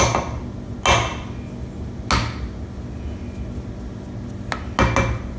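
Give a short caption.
A small plastic paprika jar shaken and tapped over a raw chicken in a metal bowl, giving sharp clicks and knocks: a few single ones.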